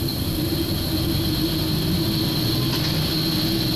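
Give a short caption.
Inside a KiHa 40 diesel railcar moving slowly along a station platform: a steady engine and running-gear drone with a thin high whine.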